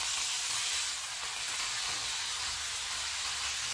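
Raw beef mince sizzling steadily in hot ghee in a wok on a high flame while being stirred and turned with a spatula. Near the end the sizzle drops suddenly to a much quieter hiss.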